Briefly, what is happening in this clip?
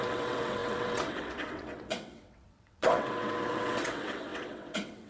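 Grizzly 4003 metal lathe running steadily under power.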